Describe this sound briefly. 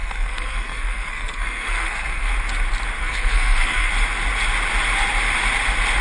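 Mountain bike riding fast down a dirt trail: a rushing of wind on the microphone and tyres on packed dirt that swells and eases several times, with a low buffeting rumble and scattered knocks and rattles from bumps.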